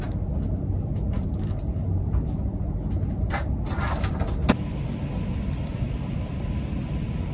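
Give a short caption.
Office desk work.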